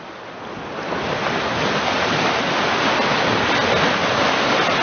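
A steady rushing noise that swells up over the first couple of seconds and then holds.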